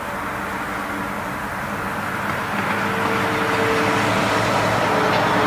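Boeing 747-400 jet engines running at taxi power: a steady rushing hum that grows a little louder about two and a half seconds in, with a faint whine coming and going.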